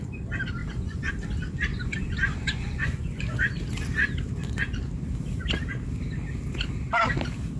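Free-ranging poultry calling: a steady run of short calls about two a second, with one much louder call near the end.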